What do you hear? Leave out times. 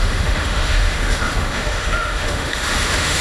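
Wind buffeting the microphone in a steady low rumble, with water rushing and splashing along a surfski's hull as it runs through wind-driven ocean chop.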